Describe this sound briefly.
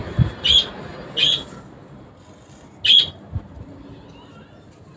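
A bird chirping.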